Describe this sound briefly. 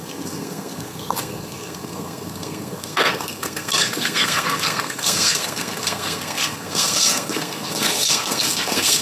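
Wire whisk beating flour into a thick chocolate cake batter in a metal saucepan, scraping and clattering against the sides of the pan in quick strokes.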